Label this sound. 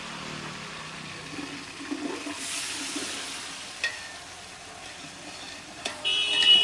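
frying food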